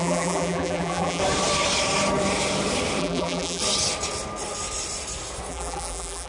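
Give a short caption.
Two coupled Class 365 electric multiple units accelerating out of the station past the platform.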